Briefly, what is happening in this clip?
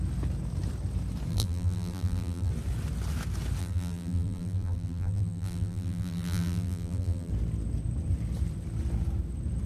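Thin plastic bag crinkling and rustling now and then as small fish are handled and put into it, over a steady low rumble.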